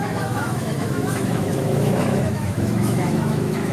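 Voices of people talking in a busy eating place, over a low steady hum.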